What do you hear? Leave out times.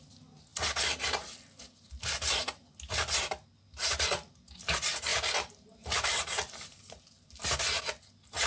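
Kitchen knife slicing raw chicken into strips on a wooden cutting board.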